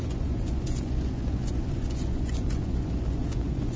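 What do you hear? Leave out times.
Steady low rumble of background noise.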